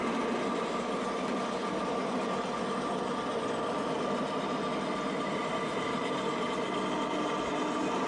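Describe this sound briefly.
Model diesel locomotives and freight cars running on a layout: a steady diesel engine sound with a constant hum, over the rolling of wheels on the track.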